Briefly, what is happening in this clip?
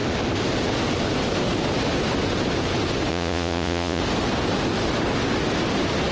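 Cessna 152's four-cylinder Lycoming engine running steadily under a heavy, even rush of wind on a wing-mounted camera's microphone.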